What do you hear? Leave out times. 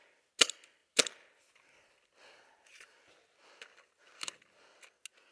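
Paintball marker shots.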